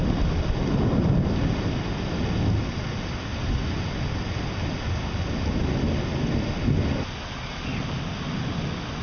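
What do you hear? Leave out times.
Heavy rain pouring down onto a paved street.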